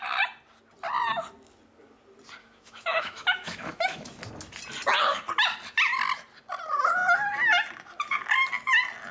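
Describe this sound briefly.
Pug making monkey-like noises: a long run of short, squeaky yips, whines and grumbles whose pitch bends up and down, coming in quick bursts with only brief pauses.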